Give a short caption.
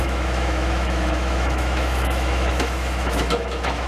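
Bobcat S185 skid-steer loader's diesel engine running steadily under load while it powers the hydraulics of a 911 backhoe attachment digging. The engine's note shifts a little as the hydraulics work, with a few sharp knocks.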